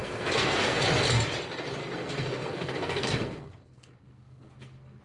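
Sectional garage door being pushed up by hand, its rollers rattling along the metal tracks for about three and a half seconds and stopping with a clunk as it reaches the top.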